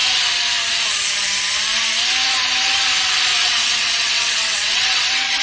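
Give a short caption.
Electric angle grinder with a wire brush wheel running continuously, scouring rust off a rusty water pump housing. The motor's hum dips in pitch each time the brush is pressed into the metal and recovers as it eases off, over a steady scraping rasp.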